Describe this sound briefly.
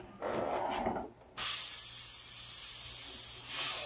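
Airbrush spraying paint with a steady hiss of air.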